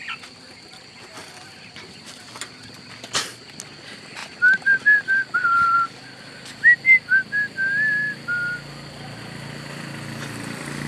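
A person whistling a short tune, about a dozen clear notes over some four seconds, starting about four and a half seconds in. A single sharp knock comes just before it.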